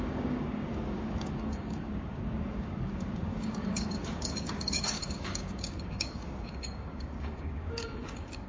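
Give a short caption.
Light metallic clinks and rattles of a stainless steel cable, ferrule and D-ring being handled.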